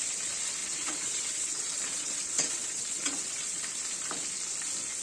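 Batter-coated green chillies (mirchi bajji) deep-frying in hot oil in a kadai: a steady sizzle with a few sharp pops, the loudest about two and a half seconds in.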